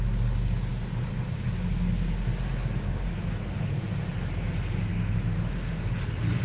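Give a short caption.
Heavy trucks and cars passing on a street: low diesel engine rumble and tyre noise.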